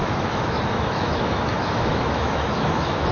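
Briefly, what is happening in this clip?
Steady rush of wind and road noise from a moving ride along a street.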